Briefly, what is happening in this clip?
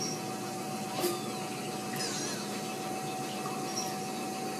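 Steady whirring machine hum with one constant tone.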